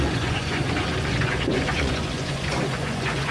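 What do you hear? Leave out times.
Chicken pakoras deep-frying in hot oil: steady sizzling and crackling of the bubbling oil.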